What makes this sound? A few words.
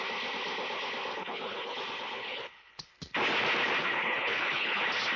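hiss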